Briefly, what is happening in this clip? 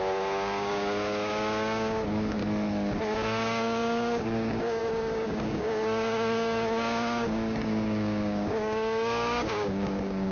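Sport motorcycle engines running hard at high revs, the pitch swelling and sinking as the throttle is worked.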